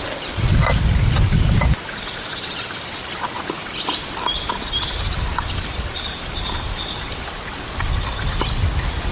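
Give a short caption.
Outdoor ambience.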